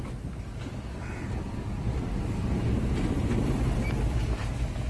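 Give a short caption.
Low, steady rumble of a car's engine and tyres heard from inside the cabin as the car rolls slowly along.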